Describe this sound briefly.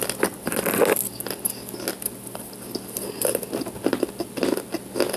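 Hard chunks of an arrowroot starch mix being bitten and chewed: irregular sharp crunches.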